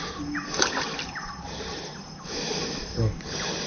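Steady, high-pitched chorus of crickets or similar insects, with faint short falling chirps now and then.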